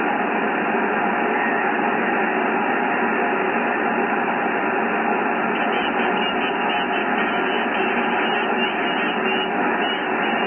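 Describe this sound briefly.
Steady hiss of band noise from an HF transceiver's speaker, receiving in upper sideband on the 17 m band with no clear station.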